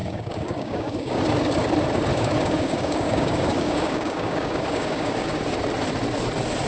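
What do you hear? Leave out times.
Automatic car wash's water spray and rotating brushes washing over a car, heard from inside the cabin.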